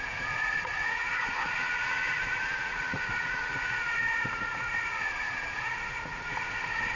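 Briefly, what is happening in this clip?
Steady wind rush over a camera microphone carried in flight under a tandem paraglider.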